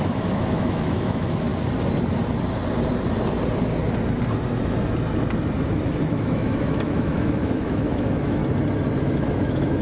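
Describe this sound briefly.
Single-engine light aircraft's piston engine and propeller running at reduced power, heard from inside the cockpit together with steady airflow noise during approach and landing.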